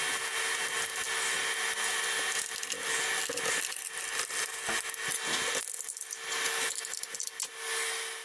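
A 3D printer's fans hum steadily while a scraper is worked under a printed tough-PLA sprocket on the glass bed; from about two seconds in, a run of sharp clicks and cracks comes as the part is pried loose from the bed. The sound cuts off abruptly just before the end.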